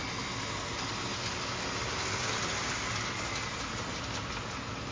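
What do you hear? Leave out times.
HO-scale model trains running on the layout.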